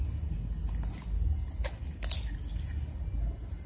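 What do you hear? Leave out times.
An egg cracked and its shell pulled apart over a glazed clay bowl of flour: a handful of short, sharp clicks and taps.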